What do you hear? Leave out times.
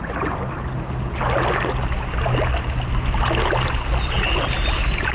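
Flood-swollen river water rushing and splashing.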